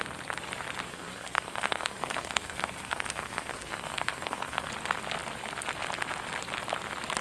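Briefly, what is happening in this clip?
Steady rain falling on a pond's surface: an even hiss sprinkled with the sharp ticks of single drops landing close by.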